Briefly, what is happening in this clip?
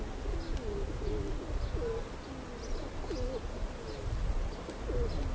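A flock of pigeons cooing, many low overlapping coos throughout.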